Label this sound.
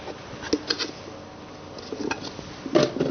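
plastic pitcher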